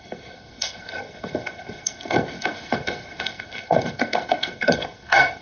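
Plastic spoon stirring a thick glue slime mixture in a plastic bowl: irregular soft scrapes and taps of spoon against bowl, with one sharp click about five seconds in.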